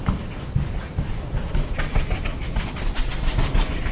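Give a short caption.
Paintbrush brushing wet red acrylic paint across acrylic canvas paper, a faint rubbing hiss in runs of strokes broken by short pauses.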